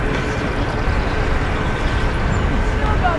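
Outdoor lacrosse-field ambience: a steady low rumble with a faint steady high tone, and faint, distant voices of players calling, a few short calls near the end.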